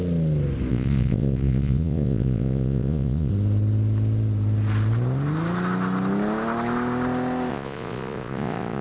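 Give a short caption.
1969 Reliant Scimitar GTE's 3-litre Essex V6 with its centre exhaust boxes removed, pulling away and accelerating through the gears.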